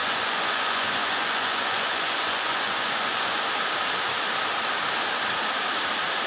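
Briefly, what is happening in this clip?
Heavy rain pouring down steadily, a dense even hiss of water.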